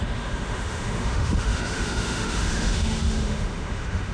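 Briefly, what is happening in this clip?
Wind buffeting the microphone.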